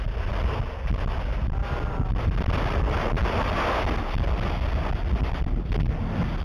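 Continuous loud roar of lava exploding and spattering where it pours into the sea, full of crackling blasts, with wind rumbling on the microphone.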